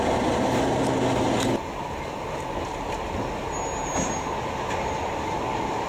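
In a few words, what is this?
diesel locomotive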